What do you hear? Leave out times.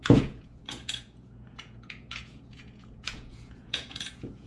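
Irregular clicks, clacks and light metal clinks of a plastic battery disconnect switch being taken apart by hand, its cover coming off and small nuts and washers set down on a table.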